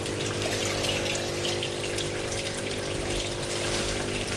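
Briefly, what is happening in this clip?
Aquarium water and bubbles rushing steadily from an air stone and the filter's return, with a steady pump hum underneath.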